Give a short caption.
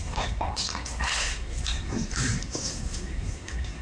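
Origami paper crinkling and rustling faintly as hands fold and crease it, in scattered soft crackles.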